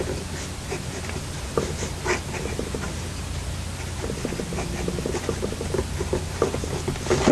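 Lamy 2000 fountain pen's gold nib scratching across paper as words are written, a faint, uneven scratching. A brief, louder sound comes near the end.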